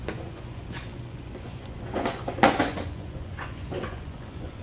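Light knocks and clicks with a few short scratchy swishes, the loudest knock a little past halfway: charcoal and drawing materials being handled at the easel.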